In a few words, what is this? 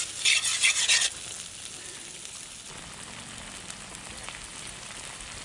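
frying pan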